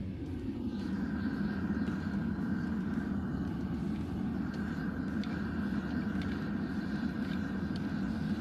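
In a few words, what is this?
gas burner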